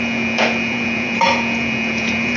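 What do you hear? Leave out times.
A serving spoon tapping sharply against a plastic food tray while food is scraped off into a steel pot.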